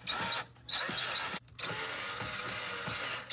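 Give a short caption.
Cordless drill driving a mounting bolt down through the cabinet floor into an over-the-range microwave's top plate, drawing the microwave up tight against the cabinet.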